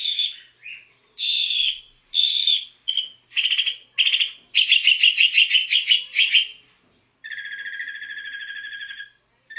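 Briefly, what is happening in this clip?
A small caged songbird singing: varied phrases of short chirps, slurred notes and rapid trills with pauses between them, ending in two long, steady whistled notes.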